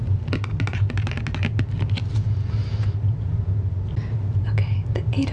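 Fingers handling and tapping a tarot card close to the microphone: a quick run of sharp clicks and taps, then a few more near the end, over a steady low hum.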